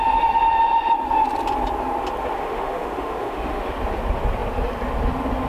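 GWR Castle class 4-6-0 No. 7029 'Clun Castle' sounds its whistle: one blast of about a second and a half that sags slightly in pitch as it dies away. Then comes the rumble of the steam locomotive working hard as it approaches.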